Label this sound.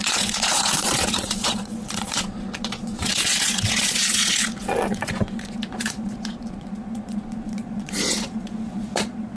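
card pack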